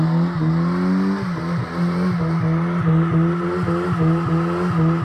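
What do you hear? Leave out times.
Car doing a burnout: its engine is held at high revs and stutters rhythmically against the rev limiter while the spinning rear tyres squeal.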